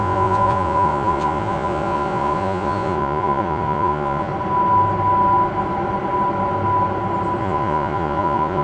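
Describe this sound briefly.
A steady drone of several held tones, a bright high hum over lower ones, running on without a break.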